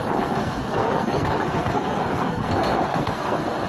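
A 15-inch gauge miniature railway carriage running along the track, with the steady rumble of its wheels on the rails. A few sharp clicks come in the middle, as the wheels pass over rail joints.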